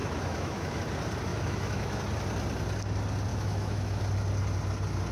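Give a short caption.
A 2007 Sterling dump truck's diesel engine running with a steady, even hum.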